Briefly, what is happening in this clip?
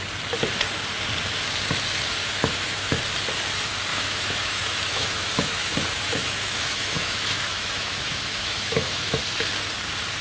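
Chopped peppers in a pan of filling sizzling steadily over the heat, with frequent light clicks as the mixture is stirred.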